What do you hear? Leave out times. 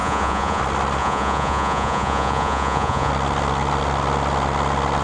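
Tractor diesel engine running steadily while driving along a road, its pitch dipping and picking back up a few times.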